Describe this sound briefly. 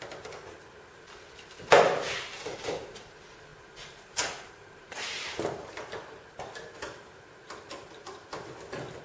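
Handling noise from thin plywood kayak hull panels being fitted together: scattered knocks, scrapes and rustles of wood at irregular intervals.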